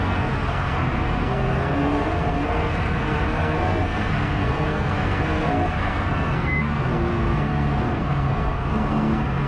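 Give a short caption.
Race car engine heard from inside the cockpit on an autocross run, its pitch climbing and dropping again and again as the driver accelerates and lifts through the turns. A few short tire squeals cut in along the way.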